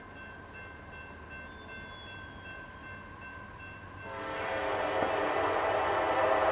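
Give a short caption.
CSX GE CW44AC locomotive horn sounding a series of long blasts for the grade crossing, each louder than the last as the loaded coal train closes in, over the steady ringing of the crossing bells.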